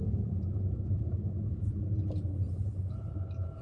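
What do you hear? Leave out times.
Car engine and road rumble heard from inside the cabin, the engine's pitch gliding down and the sound growing quieter as the car slows.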